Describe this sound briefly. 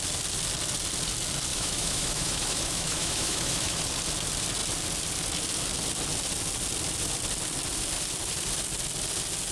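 Heavy rain and road spray on a moving car, heard from inside the cabin: a steady rushing noise of rain on the body and windscreen, together with tyres on the flooded road.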